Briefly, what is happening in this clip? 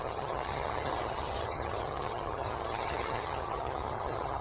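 Outdoor ambience: a steady low rumble and hiss.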